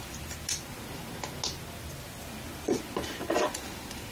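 Light clicks and taps of a plastic game miniature and its base being handled and set into a plastic box insert: a few separate sharp ticks, then a small cluster of knocks about three seconds in.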